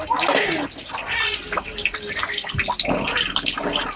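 Water splashing and trickling as a plastic cup is dipped into a shallow inflatable paddling pool and poured out over a child's head, with a louder splash about half a second in.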